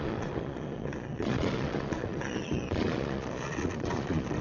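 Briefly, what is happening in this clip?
Fireworks display: aerial shells bursting in a rapid, irregular series of loud bangs with crackling, many of them overlapping.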